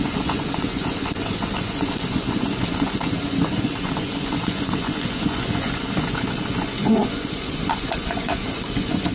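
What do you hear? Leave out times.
Wood fire crackling in a small metal stove: a steady hiss with scattered light crackles.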